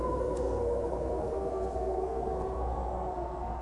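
Wolves howling: long, slowly falling notes overlapping one another, over a low steady drone.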